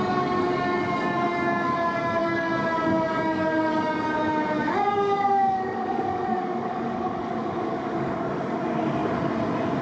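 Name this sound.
siren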